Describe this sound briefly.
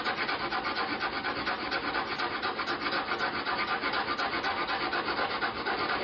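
Pencil lead scratching quickly back and forth on paper, shading in a solid block.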